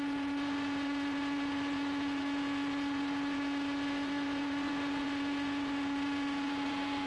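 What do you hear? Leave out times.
HobbyKing Bixler's 2200kv brushless electric motor and pusher propeller running at steady throttle in flight: a loud whine holding one nearly constant pitch, picked up close by the wing-mounted camera.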